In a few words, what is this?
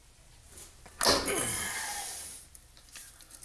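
hand tool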